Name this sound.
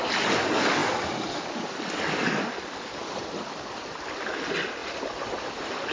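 waves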